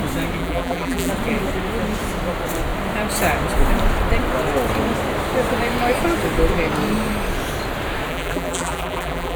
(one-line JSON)
{"title": "Câmara De Lobos - observation deck", "date": "2015-05-05 13:30:00", "description": "(binaural) tourists admiring the view and taking pictures on the observations deck. sounds of the crashing ways down the cliff many meters below.", "latitude": "32.66", "longitude": "-17.00", "altitude": "527", "timezone": "Atlantic/Madeira"}